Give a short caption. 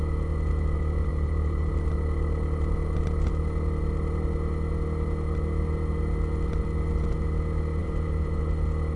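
Motorcycle engine running at a steady speed while riding, with wind rumble on the microphone.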